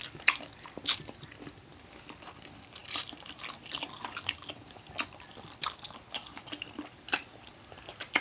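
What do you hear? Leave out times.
Two people eating fried adobo chicken feet close to the microphone, with irregular sharp crunches, clicks and smacks from biting and chewing.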